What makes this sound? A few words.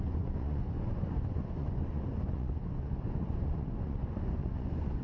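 wind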